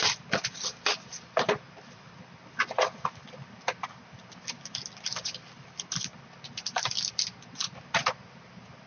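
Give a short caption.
Foil trading-card pack wrapper being torn open and crinkled by hand: irregular sharp crackles and rustles.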